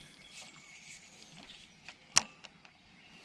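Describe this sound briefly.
Mostly quiet outdoor air with a few light knocks.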